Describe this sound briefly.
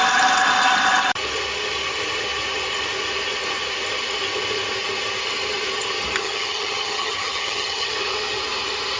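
Toilet tank refilling after a flush.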